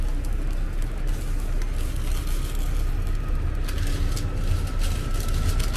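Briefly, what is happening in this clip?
A steady low rumble throughout.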